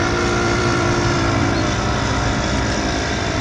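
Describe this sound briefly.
Engine of a yellow Cub-style radio-controlled model plane making a low pass.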